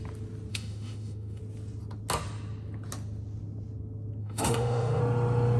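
A few sharp clicks over a low background hum, then, about four and a half seconds in, the shell drive motor of an 8-quart pharmaceutical shell blender starts with a click and runs with a steady mechanical hum.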